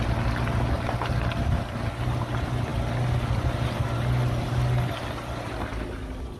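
Small 4x4 SUV driving slowly along a rocky dirt track: a steady low engine drone under tyre noise on gravel, with scattered crackles and wind rushing over an outside-mounted microphone.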